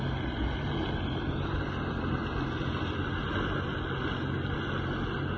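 Jet ski engine running steadily, its jet churning the water.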